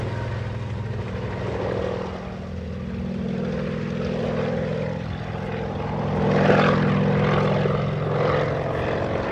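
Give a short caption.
Kamov Ka-26 coaxial-rotor helicopter, powered by two radial piston engines, flying a low close pass.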